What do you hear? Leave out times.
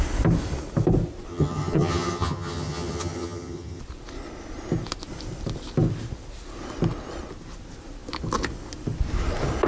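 Plastic interior trim and seat belt hardware clicking and knocking as they are handled and pressed into place.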